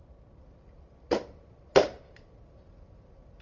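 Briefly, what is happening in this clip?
Gas airsoft pistols fired one shot at a time: about seven sharp cracks at irregular intervals.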